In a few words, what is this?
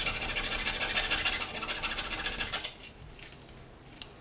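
hand saw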